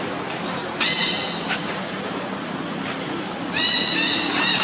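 Two high-pitched animal calls, each held on an even pitch: a short one about a second in and a longer one near the end.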